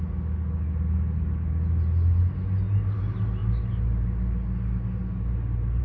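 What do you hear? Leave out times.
A motor running with a low, steady rumble.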